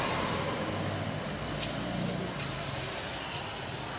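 Steady low vehicle rumble that eases off slowly over a few seconds, with a few faint light clicks.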